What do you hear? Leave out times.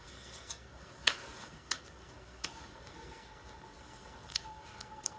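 Mostly near silence, broken by a handful of short, sharp clicks and taps spread through it: a small cardboard makeup box and its packaging being handled and opened.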